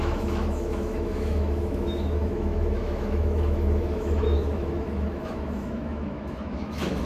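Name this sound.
elevator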